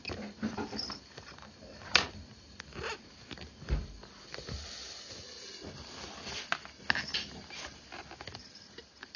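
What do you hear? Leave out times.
Toy poodle puppy chewing and gnawing on a plush toy, with scattered small clicks and scuffles.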